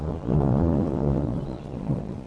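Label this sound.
rumble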